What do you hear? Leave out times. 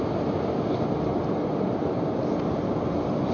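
Water sloshing and splashing in a shallow river margin as a pike is landed by hand, with several short splashes over a steady background rush.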